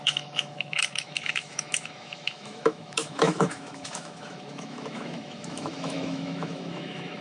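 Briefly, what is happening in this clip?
Irregular small clicks and knocks of a lawnmower recoil starter's plastic pulley and housing being handled while the pull cord is threaded through.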